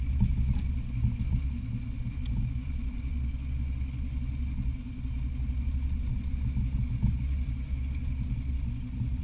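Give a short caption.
Boat motor running steadily.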